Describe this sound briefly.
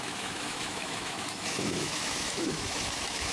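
Chicken masala sizzling steadily in oil in a large iron kadai over a wood fire, with a few sharp knocks of the metal ladle against the pan.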